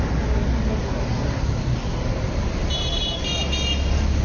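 Steady street traffic rumble, with a high-pitched horn tooting three short times about three seconds in.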